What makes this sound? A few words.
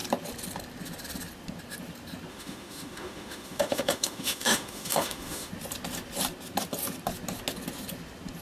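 heat gun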